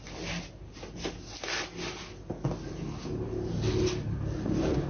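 Cloth dust bag rustling and rubbing in a series of strokes as hands open it and slide it off a handbag.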